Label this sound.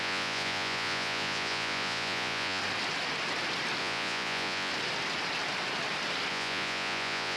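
rain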